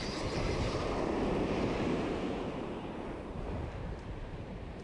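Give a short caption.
Gulf surf washing onto the beach, with wind buffeting the microphone.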